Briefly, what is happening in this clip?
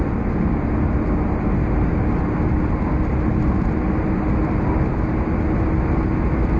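Inside the cabin of a BMW 740d at high Autobahn speed: steady wind and road noise with the drone of its twin-turbo straight-six diesel.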